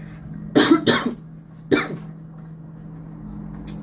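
A woman coughing: two quick coughs about a second in, then one more about a second later.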